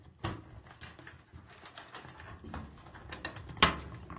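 Sheet-metal wiring cover of a fluorescent light fixture being pushed back onto its retaining tabs: a run of light metal clicks and taps, with a sharp knock about half a second in and a louder one near the end.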